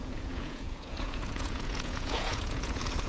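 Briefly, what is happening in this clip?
Wind rushing over the microphone and mountain bike tyres rolling over loose gravel and slate on a downhill track.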